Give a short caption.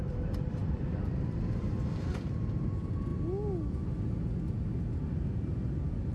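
Cabin noise inside a Boeing 737 MAX 8 moving on the ground: a steady low rumble from the engines and the airframe rolling, with a faint steady whine above it.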